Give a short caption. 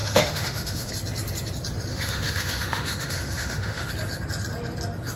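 Toothbrush scrubbing a toddler's teeth in quick, faint strokes over a low steady hum.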